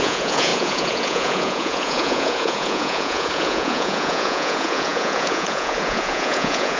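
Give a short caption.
Small creek running over a riffle: a steady rush of water, with a few faint clicks.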